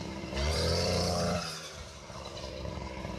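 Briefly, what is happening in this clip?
Backpack brush cutter's petrol engine revving up with each sweep through standing wheat and dropping back to idle between sweeps.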